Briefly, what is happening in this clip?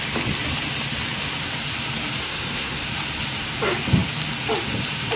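Beef steaks sizzling in hot oil in cast-iron sizzling plates, butter melting on top: a steady frying hiss.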